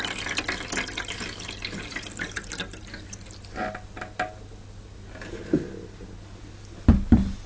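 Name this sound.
pouring water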